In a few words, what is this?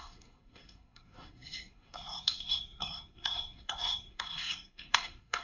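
spoon and bowl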